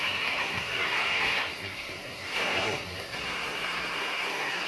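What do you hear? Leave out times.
Bench polishing motor running with its buffing wheel pressed against an aluminium motorbike front hub brake plate, the rubbing sound rising and dipping again and again as the part is turned and pressed on and eased off over a steady motor hum.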